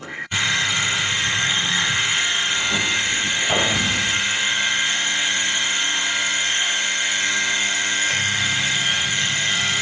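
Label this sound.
electric buzz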